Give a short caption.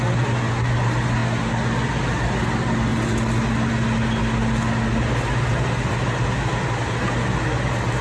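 Steady low mechanical hum with a faint hiss, the running of an appliance or ventilation.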